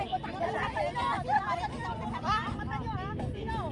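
Several people talking over one another, with a steady low rumble underneath.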